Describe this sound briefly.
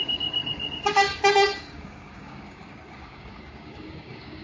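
Street traffic with heavy vehicles running, broken by short high-pitched horn beeps a few times.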